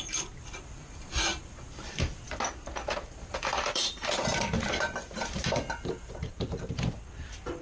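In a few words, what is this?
tool handling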